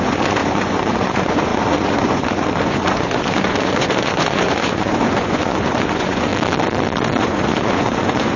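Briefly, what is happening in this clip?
Tullio Abbate speedboat running flat out, its engine note steady under the rush of wind on the microphone and water against the hull.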